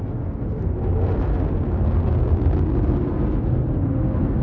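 The steady low rumble of the New Shepard rocket's BE-3 liquid-hydrogen and liquid-oxygen engine burning during ascent, a little louder from about a second in.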